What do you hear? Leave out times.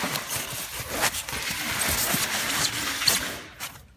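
Cardboard box flaps and foam padding being handled around a packed barber chair: irregular rubbing, scraping and rustling.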